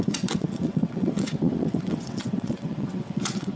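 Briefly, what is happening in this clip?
Handling noise from fingers working on a toy ride-on car's plastic motor and gearbox housing: rustling with scattered small plastic and metal clicks.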